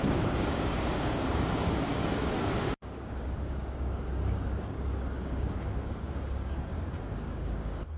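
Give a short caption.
Fast-flowing river water rushing over rocks at the bank: a steady, loud wash of noise, broken off abruptly by several cuts.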